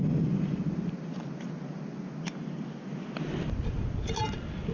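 Camping cookware being handled: soft rustling and a few light clicks, then a sharp metallic clink with brief ringing about four seconds in as the aluminium frying pan knocks against metal.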